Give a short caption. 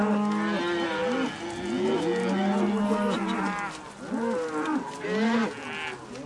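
A herd of cattle mooing, many cows calling at once: long low moos and shorter arching calls overlapping without a break.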